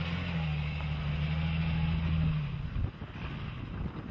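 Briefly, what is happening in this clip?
Jeep Cherokee engine working as the 4x4 drives off-road through mud and snow, with wind buffeting the microphone.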